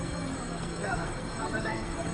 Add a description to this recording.
From the station platform to the station hall exit direction, Binaural recordings, Sony PCM D50 + Soundman OKM II